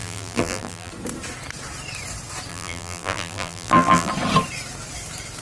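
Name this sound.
wok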